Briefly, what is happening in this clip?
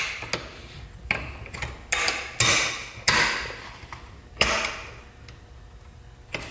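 Metal clutch shoes of a Stihl 015L chainsaw clicking and clinking as they are fitted by hand onto the clutch shoe holder, a run of sharp irregular clicks with brief ringing.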